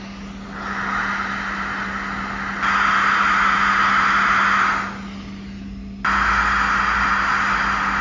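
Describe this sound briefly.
Hot air rework station blowing onto the circuit board while a small surface-mount resistor is replaced.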